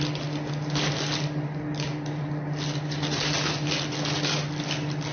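Small plastic bags of round diamond-painting drills being handled, crinkling and rustling in irregular bursts. A steady low hum runs underneath.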